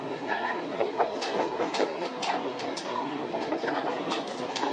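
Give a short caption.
Diesel railcar heard from inside, pulling away from a station.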